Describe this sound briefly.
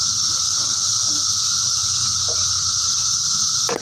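Steady high hiss with a few faint clicks as the propeller of a model airplane glow engine is flipped by hand; the engine does not catch.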